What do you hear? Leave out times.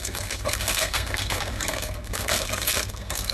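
Plastic shrink wrap crinkling and crackling irregularly as it is peeled and torn off a 4K Blu-ray disc case by hand.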